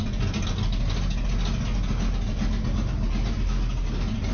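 1969 Dodge Charger engine running steadily, loud and close, with a fast, even exhaust pulse.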